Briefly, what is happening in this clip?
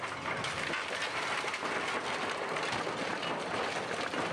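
Excavator demolition grab tearing apart a timber-framed house: wood cracking and splintering, and brick and masonry rubble breaking and clattering, in a dense run of cracks and knocks. The machine's engine runs steadily underneath.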